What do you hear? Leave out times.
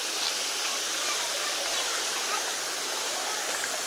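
Steady rush of running water from a rocky forest stream and a waterfall.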